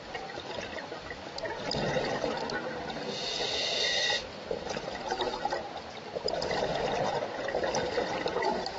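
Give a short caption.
Scuba regulator breathing heard underwater.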